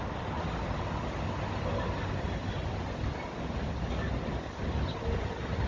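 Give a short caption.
Street traffic heard from above, dominated by the steady low rumble of truck engines running.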